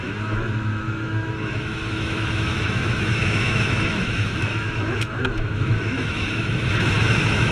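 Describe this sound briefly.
Stand-up jet ski engine running at speed, with water spray and wind on the microphone.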